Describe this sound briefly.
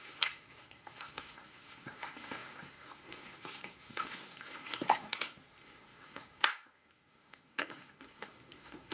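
Irregular sharp clicks and knocks from a G&G CM16 Raider gas blowback airsoft rifle being handled, its plastic body and parts knocking and clicking in the hands.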